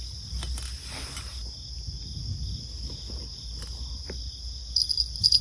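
Crickets chirping in a steady, high, even trill, with a few faint clicks. About five seconds in, the trill grows louder and pulses.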